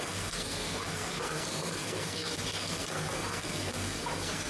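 Chopped onions and spice powder frying quietly in oil in a nonstick kadai, stirred with a wooden spatula that scrapes and taps against the pan. The masala is being cooked until its raw smell is gone.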